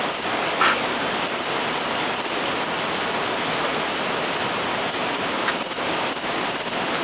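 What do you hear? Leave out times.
Crickets chirping.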